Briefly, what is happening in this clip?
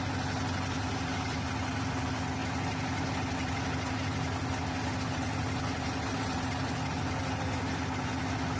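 A motorboat's engine running steadily at a constant speed, a loud even drone with a steady humming note.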